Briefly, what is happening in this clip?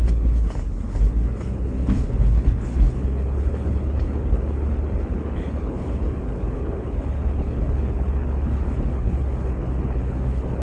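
Car driving, heard from inside the cabin: a steady low rumble of road and engine noise.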